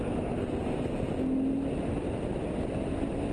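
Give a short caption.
Ferrari F12berlinetta's V12 driven at speed, heard from a camera mounted on the outside of the car, so a steady loud rush of wind and road noise covers most of the engine.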